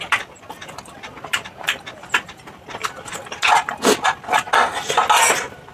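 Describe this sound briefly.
Close-up chewing and lip-smacking of a person eating rice and pork, in irregular bursts of wet mouth clicks, with now and then a light clink of a spoon on a plate.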